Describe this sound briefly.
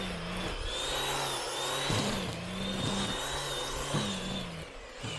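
Corded electric string trimmer with a homemade nut-clamped head and thick nylon line running and cutting grass, its motor whine rising and dipping in pitch as the line bites into the grass.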